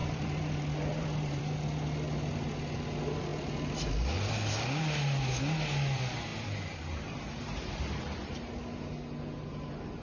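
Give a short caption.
Honda Insight ZE2's 1.3-litre i-VTEC four-cylinder petrol engine running and being revved.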